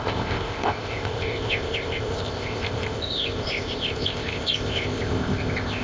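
Songbirds chirping, many short quick high calls, over a steady low hum, with a single click about half a second in.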